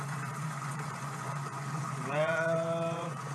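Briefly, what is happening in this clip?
Electric food processor motor running steadily with an even hum, its blade whipping garlic into toum while oil is drizzled in slowly through the feed tube.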